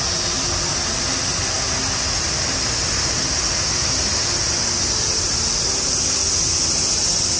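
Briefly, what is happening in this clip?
Steady rush of a garden waterfall: an even, unbroken hiss of falling water.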